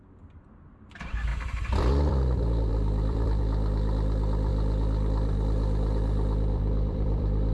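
Volkswagen Corrado's VR6 engine cold-started: the starter cranks briefly about a second in, the engine catches with a short rev flare, then settles into a steady fast idle heard at the tailpipe.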